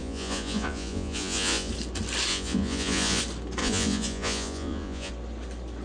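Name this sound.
plastic wrap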